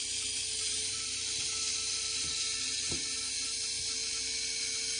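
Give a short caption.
Electric screwdriver switched on and running steadily at one speed, its motor spinning a weaving bobbin on a speed-winder insert as cotton thread winds onto it.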